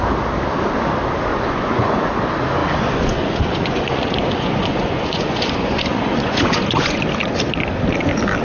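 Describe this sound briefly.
Shallow creek water running and gurgling close to the microphone.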